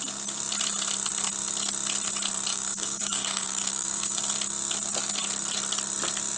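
Small vertical model steam engine with a D-valve running fast and steady: a continuous buzzing hum with faint, irregular light ticks.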